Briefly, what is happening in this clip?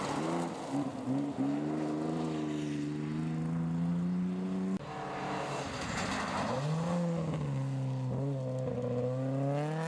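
Rally car engine revving hard on a gravel stage, its pitch climbing again and again through the gears and dropping back as the driver lifts and shifts, with the noise of tyres on the loose gravel swelling in between.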